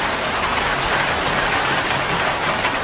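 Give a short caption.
Steady rain falling on a surface: a dense, even hiss with frequent louder spatters of single drops.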